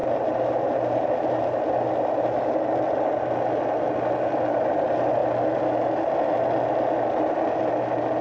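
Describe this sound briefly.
Countertop blender with a glass jar running steadily on frozen banana chunks with no liquid added, blending them into a thick cream.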